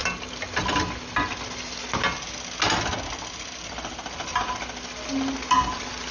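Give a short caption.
Chicken drumsticks sizzling in a nonstick frying pan of hot oily onion and spice base as they are added and turned with a wooden spoon, with about a dozen sharp knocks spread through it as pieces go in and the spoon strikes the pan.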